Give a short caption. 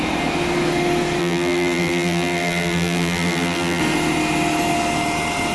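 BOMAG BW 211 single-drum padfoot roller running with a steady diesel drone and a high steady hum.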